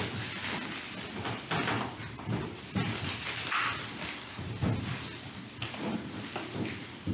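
Room tone of a quiet sanctuary with scattered light knocks, shuffles and rustling of people moving about. A brief louder rustle or scrape comes a little under four seconds in.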